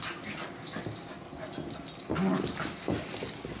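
Puppy making several short vocal sounds while play-fighting; the loudest comes about two and a half seconds in, with two more near the end.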